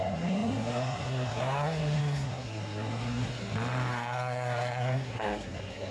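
Off-road trial buggy's engine revving hard, rising and falling again and again as it claws up the side of a dirt pit. It holds a long high-revving stretch about two thirds of the way through.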